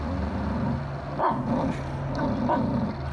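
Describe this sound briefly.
A German shepherd and a pit bull growling steadily as they tug on a toy between them, with a few short, sharp barks breaking in.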